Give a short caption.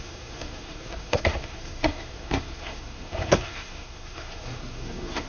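Chopped onions sizzling steadily in hot oil in a frying pan.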